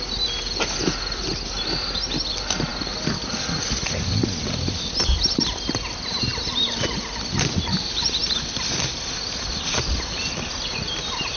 Soundscapes > Nature
Moutons Chateau Matin
2 sheeps and 2 lambs walking and grazing in a little field in the morning, in the village of Chateau, Bourgogne, France. Crickets and many birds. Neighbours making car noises, before their children go to school. Some distant car. At 1/2 of the recording, one of the sheeps gets really close to the microphones. Recorded on may 26th 2025, 2xEM272 microphones in ~1m wide AB stereo.
grass, village, grazing, lamb